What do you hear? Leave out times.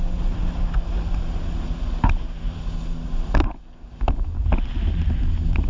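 Personal watercraft engine running steadily at speed, with wind buffeting the microphone and spray and sharp slaps of the hull on the water.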